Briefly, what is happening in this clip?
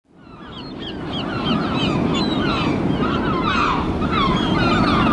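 A flock of birds calling.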